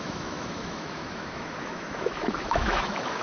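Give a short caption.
Steady wash of water and wind noise on the microphone.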